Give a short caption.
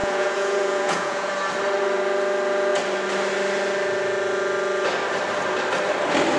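Hydraulic concrete hollow block making machine running: a steady whine from the hydraulic power unit, with sharp metal knocks and clanks as the mould and press move.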